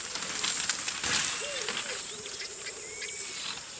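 Bush ambience: a steady high insect hum with birds calling, including repeated low notes that rise and fall and a longer warbling call. A brief rustle comes about a second and a quarter in.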